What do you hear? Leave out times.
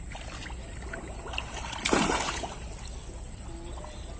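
Hands splashing and sloshing in shallow water while groping along the muddy bottom, faint overall.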